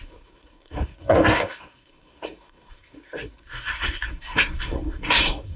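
Cats eating wet food: irregular wet chewing, licking and smacking sounds that come closer together in the second half, with one louder sound about a second in.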